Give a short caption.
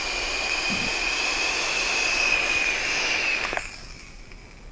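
Draws on a vape tank fitted with a 0.3-ohm sub-ohm coil: air hissing through the tank's airflow holes with a steady high whistle.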